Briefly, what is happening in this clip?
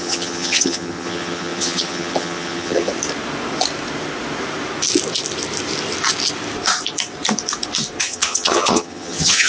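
A durian's spiky husk being cracked and torn open on a wooden cutting board and its flesh pulled out: a series of crunches, cracks and tearing sounds in bursts.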